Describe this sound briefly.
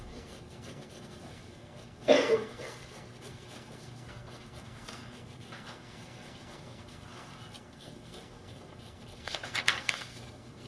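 Graphite pencil sketching on paper.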